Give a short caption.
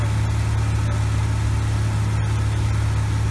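Cessna 180's six-cylinder Continental O-470 engine and propeller droning steadily inside the cockpit in flight, a constant low hum.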